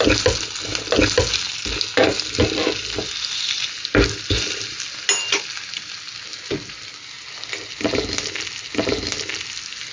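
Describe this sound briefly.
Cumin seeds, whole spices and slit green chilies sizzling in hot oil and ghee in a small nonstick frying pan, a tempering (tadka) for jeera rice.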